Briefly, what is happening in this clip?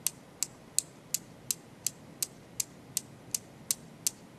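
A few bell-like mallet notes ring out and die away.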